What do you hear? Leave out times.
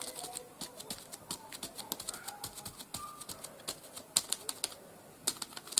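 Small sponge dabbing paint through a plastic rose stencil onto paper: a run of quick, irregular soft taps.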